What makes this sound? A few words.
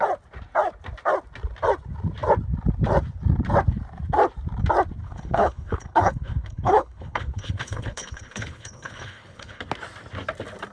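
dog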